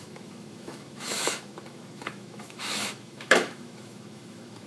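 Leather glove lace drawn through the lace holes twice, each pull a swish of about half a second, followed about three and a half seconds in by a single sharp knock.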